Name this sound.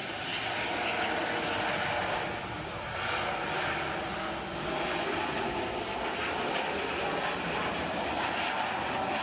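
jet airliner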